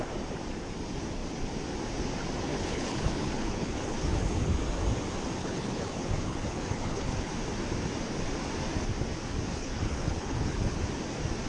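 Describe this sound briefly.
Surf breaking and washing up a sandy beach, a steady rush of water, with wind buffeting the microphone.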